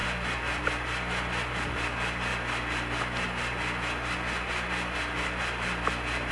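Steady hiss and low hum of the Apollo 11 air-to-ground radio recording between transmissions. Faint low tones drop out and come back about once a second, with a couple of tiny clicks.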